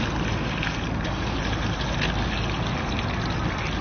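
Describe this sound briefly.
Water trickling and sloshing steadily as cut fish pieces are washed by hand in a large steel pot of water.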